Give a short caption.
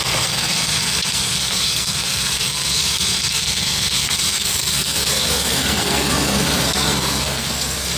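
Beef steak slices and onion rings sizzling in a frying pan: a steady hiss with scattered sharp pops and crackles.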